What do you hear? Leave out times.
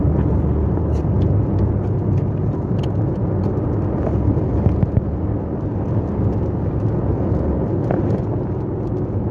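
Steady road noise of a car driving at highway speed, engine and tyres heard from inside the cabin.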